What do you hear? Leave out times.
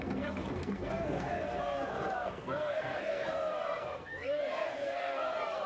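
Large crowd cheering, shouting and laughing together in reaction to a freestyle rap punchline, many voices overlapping with rising shouts throughout.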